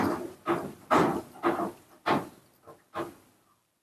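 A baby monkey sucking eagerly at a milk bottle's nipple: a run of about seven short wet sucking sounds, roughly two a second, each fading quickly.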